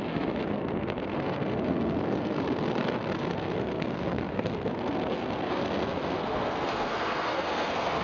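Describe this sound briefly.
Steady rush of wind buffeting a camera microphone, from the airflow of a tandem paraglider in flight.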